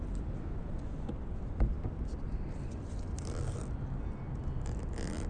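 Red backing liner being peeled off 3M VHB double-sided mounting tape, giving short scratchy peeling noises, the loudest about three and four and a half seconds in, over a steady low rumble.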